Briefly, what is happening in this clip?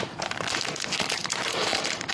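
Foil wrapper of a 2012-13 Fleer Retro hockey card pack crinkling and tearing as it is opened by hand.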